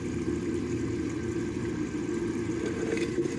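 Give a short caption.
Aquarium pump running with a steady low hum and some moving water.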